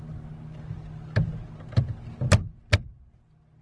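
Overhead wooden cabinet doors in a small camper trailer being pushed shut one after another: four sharp knocks and latch clicks about half a second apart, starting about one and a half seconds in, the third the loudest. A steady low hum runs under them and fades out after about three seconds.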